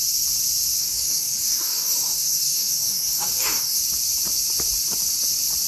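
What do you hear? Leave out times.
Steady high buzz of a summer insect chorus.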